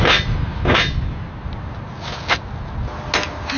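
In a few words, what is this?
hand tool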